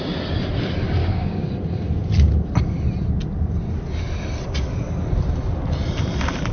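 A flat stone cover being lifted off a small oil-seep well hole, with a few light knocks of stone on stone, the loudest about two seconds in, over a steady low rumble.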